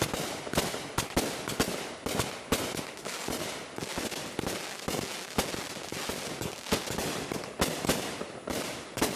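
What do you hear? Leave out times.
Legend Fireworks Venom 500g consumer cake firing.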